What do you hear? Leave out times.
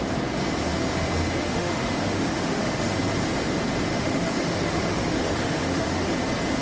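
Long Island Rail Road M-7 electric multiple-unit train standing at a station platform with its doors open, its equipment running with a steady, even rush of noise.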